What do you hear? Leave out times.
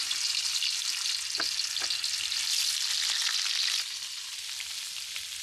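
Pieces of stingray sizzling loudly in hot oil in a wok as they go in.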